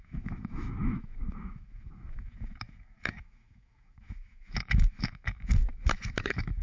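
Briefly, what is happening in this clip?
Rustling and bumping from a camera strapped to a dog's tracking harness as the dog moves through grass.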